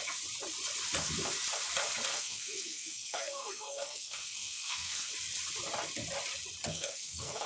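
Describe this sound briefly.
Wet spice paste (masala) sizzling as it fries in oil in a kadai, with a metal slotted spoon scraping and knocking against the pan as it is stirred.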